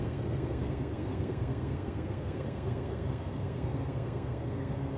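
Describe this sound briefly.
Freight train cars rolling past at steady speed: a continuous rumble of steel wheels on rail. The train is a mixed manifest of tank cars, hoppers and boxcars.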